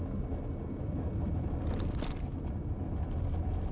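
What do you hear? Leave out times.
Steady low road and engine rumble heard inside a moving car.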